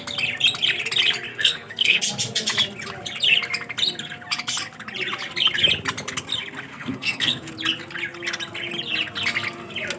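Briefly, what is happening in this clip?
A flock of budgerigars chattering as they feed: a continuous, busy mix of short chirps, warbling and sharp squawks from many birds at once.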